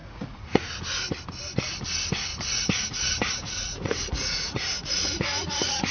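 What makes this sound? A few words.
air pump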